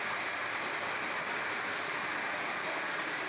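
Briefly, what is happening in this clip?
A steady, loud rushing noise with no distinct tones or beats, unchanging throughout.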